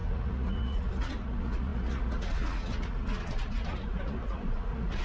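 Loader's diesel engine running steadily, with one short beep just under a second in. From about a second in there is scattered metallic clinking and rattling as chains are handled on the plow blade.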